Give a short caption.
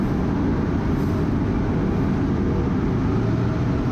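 MacLean underground rock bolter running steadily as it trams slowly forward in the cab.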